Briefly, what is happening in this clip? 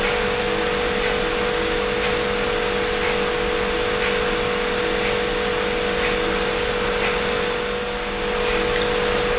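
Steady electrical hum, a low tone with fainter overtones, over faint hiss, with a few faint scattered ticks.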